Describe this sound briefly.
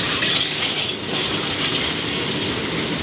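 Freight train of loaded open wagons rolling past close by: a steady rumble of steel wheels on rail with rapid clicking over the rail joints.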